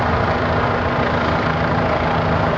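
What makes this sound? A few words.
engine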